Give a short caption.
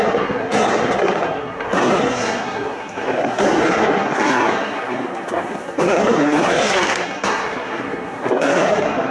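Fireworks going off nonstop, a dense barrage of overlapping bangs and crackles with no pause.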